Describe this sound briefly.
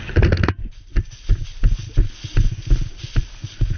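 Wind rushing over a helmet-mounted camera during a parachute's final approach, fading as the canopy slows for landing.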